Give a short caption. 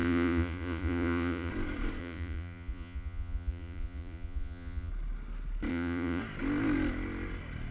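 Dirt bike engine revving up and down under load as it climbs a steep, rutted dirt trail, the throttle rising and falling constantly.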